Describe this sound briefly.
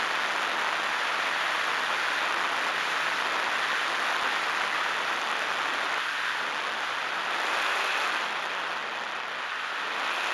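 Onboard recording of a HobbyZone Super Cub RC plane in flight: a loud, steady rush of wind and propeller noise from its electric motor.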